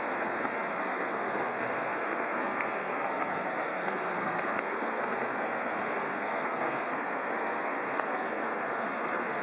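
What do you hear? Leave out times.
Small forest waterfall and the rocky stream below it rushing steadily, running high with rainy-season rainwater.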